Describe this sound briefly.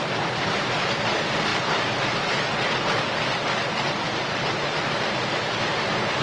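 Textile mill machinery running: a loud, steady, dense din with a low hum underneath.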